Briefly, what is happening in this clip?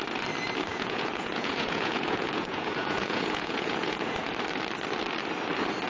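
Fireworks display: aerial shells bursting in a dense, continuous run of overlapping bangs and crackles.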